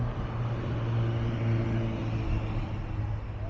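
A motor vehicle's engine running close by, a steady low hum that swells a little mid-way and eases near the end, over general city traffic noise.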